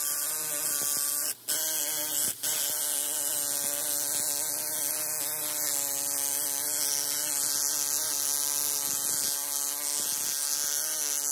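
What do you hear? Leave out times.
Angle grinder fitted with a wire wheel brush running against a steel part, scrubbing it clean: a steady high motor whine over a loud scratchy hiss of wire on metal, dropping out briefly a few times.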